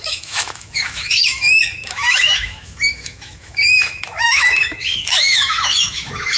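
Macaw chattering softly in a string of short squeaky chirps that rise and fall in pitch, with brief pauses between them.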